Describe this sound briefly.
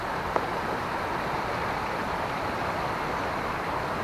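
Steady rushing of river water from below.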